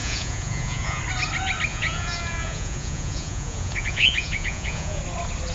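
Small birds chirping: two quick runs of short high chirps, about a second and a half and three and a half seconds in, with a brief string of whistled notes between them, over a steady low rumble.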